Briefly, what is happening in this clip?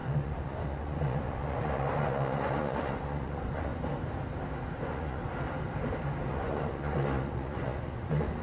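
Rinkai Line 70-000 series electric train running between stations, heard from inside the car: a steady rumble of wheels on rail with a steady hum.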